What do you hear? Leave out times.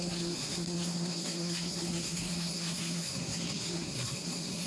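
Evening chorus of crickets and other insects, a steady high-pitched trilling, over a low steady hum that drops out briefly now and then.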